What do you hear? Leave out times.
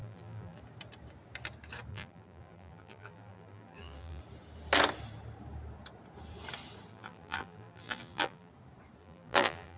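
Scattered sharp clicks and light metallic taps from hand tools and parts being handled in a car's engine bay, a quick run of clicks early.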